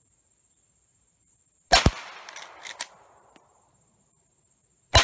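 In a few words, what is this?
rifle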